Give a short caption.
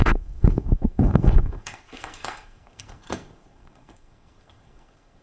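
Bench handling noise: a quick run of knocks, bumps and scrapes as an opened iPad is slid across the work mat and a thermal camera in a small stand is set down.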